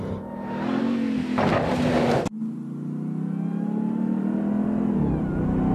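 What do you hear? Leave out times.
The supercharged 6.2-litre V8 of a Ram 1500 TRX revving hard, its pitch rising and falling with the throttle as the truck slides on dirt.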